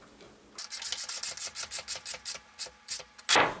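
A 7/16 wrench tightening a quarter-twenty bolt: a quick run of metal clicks, about seven a second, starting about a second in and stopping shortly before the end.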